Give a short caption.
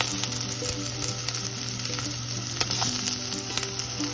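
Sliced onions sautéing in hot oil in a non-stick pot, a steady sizzle, stirred with a metal spoon that clicks and scrapes against the pot.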